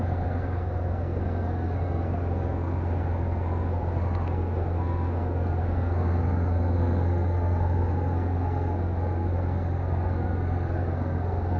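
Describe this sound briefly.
Scania 143-450's V8 diesel engine running steadily at road speed, heard from inside the cab.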